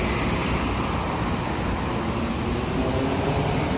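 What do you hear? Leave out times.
Steady road traffic: engines of passing cars and vans running, with a constant low hum and tyre noise.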